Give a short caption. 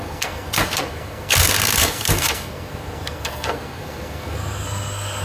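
Robot arm's tool clicking and clacking at a truck's door-hinge bracket: several sharp single clicks.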